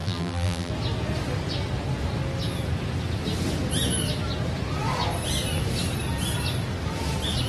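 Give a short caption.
Small birds chirping: short, high chirps scattered throughout, over a steady low rumble of background noise.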